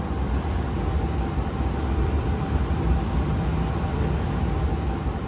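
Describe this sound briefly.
ČD Class 162 electric locomotive standing at the platform with its equipment running.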